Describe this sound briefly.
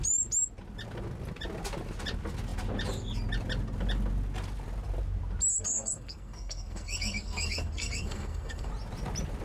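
Small finches and canaries in a mixed aviary chirping, with wings fluttering as birds flit between perches.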